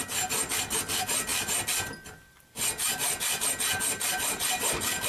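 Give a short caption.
Hacksaw cutting a notch into a metal piece clamped in a vise.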